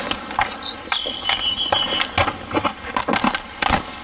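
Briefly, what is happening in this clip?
Footsteps crackling and snapping through dry leaves and twigs.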